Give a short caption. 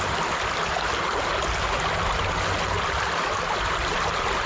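Shallow stream running steadily over gravel.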